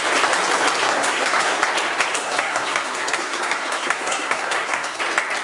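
Audience applauding: many hands clapping together, dying down near the end.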